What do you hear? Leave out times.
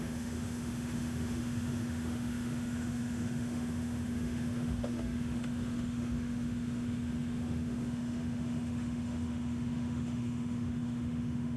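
N scale model steam locomotive running with a short ore train: a steady electric motor hum over a low rumble of the drive and the wheels on the track.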